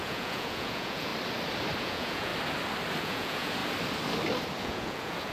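River rapids: a steady rush of churning whitewater and breaking waves, heard from a canoe running through them.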